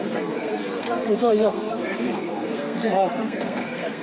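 Several people talking over one another in Hindi, a loose chatter of voices with no single clear speaker.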